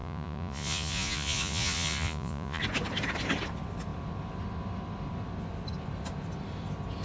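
A short rush of running water, like a tap, starting about half a second in and lasting about a second and a half, followed by about a second of crackly splashing. A steady faint hum runs underneath.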